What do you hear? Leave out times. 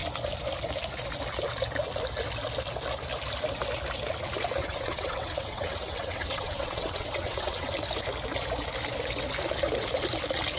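Water from a rock waterfall, fed by the pond's filter outlet pipes, pouring and trickling steadily into a turtle pond.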